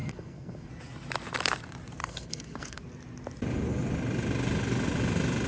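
Grocery store background noise: a low hum with light clicks and clinks of plastic bottles being handled. About three and a half seconds in it steps up to a louder, steady hum beside an open refrigerated dairy case as a yogurt tub is taken off the shelf.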